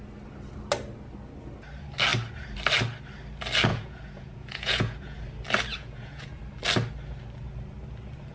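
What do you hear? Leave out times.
A chef's knife slicing through cabbage and knocking on a wooden cutting board.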